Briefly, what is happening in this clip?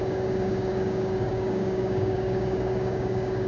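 GE Spacemaker II microwave oven running with a steady hum and one clear constant tone, heating butter on its turning tray.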